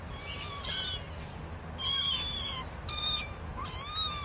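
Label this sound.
kitten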